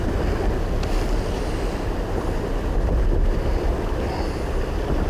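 Wind buffeting an open microphone, a low rumble that swells about two and a half seconds in, over the steady rush of river water.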